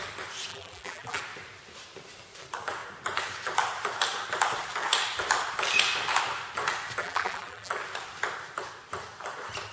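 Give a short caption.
Table tennis ball being struck back and forth in rallies.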